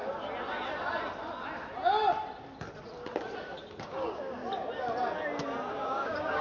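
Several men shouting and calling over one another during a seven-a-side football game, with a few sharp knocks of the ball being kicked and bouncing on the hard court.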